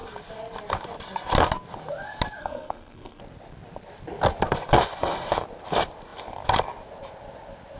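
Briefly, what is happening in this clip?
Handling noise of a handheld camera being moved about and set against a laptop: scattered knocks and clicks.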